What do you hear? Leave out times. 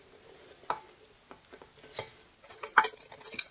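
Small nylon standoffs being fitted onto nylon screws through a cardboard Pringles can: scattered light clicks, taps and handling noise.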